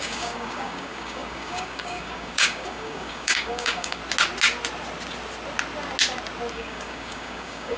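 About eight sharp plastic clicks and taps from a Samsung Galaxy S2 being handled, fingers pressing on its thin snap-on back cover. The clicks are bunched in the middle, the first one the loudest.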